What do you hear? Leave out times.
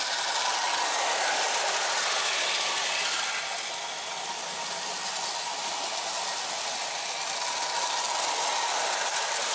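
1956 toy electric train running on its track.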